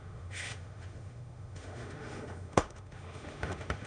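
Plastic Blu-ray cases handled: a brief rustle near the start, a sharp click nearly three seconds in, then a few lighter clicks.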